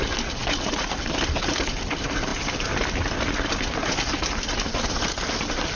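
Mountain bike ridden fast downhill on a dirt trail: a constant rattling and clattering of the bike over the rough ground, with many sharp knocks from bumps over a steady rushing noise.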